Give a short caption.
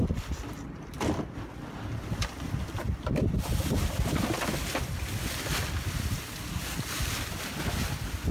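Plastic drink bottles knocking together and plastic bags and wrap rustling as hands dig through a dumpster, with wind rumbling on the microphone.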